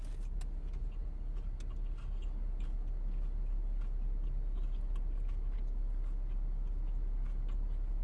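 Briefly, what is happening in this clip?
Steady low rumble inside a parked car's cabin, typical of its engine idling.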